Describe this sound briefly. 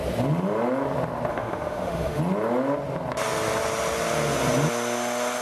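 Porsche Macan GTS's twin-turbo V6 through a tuned exhaust.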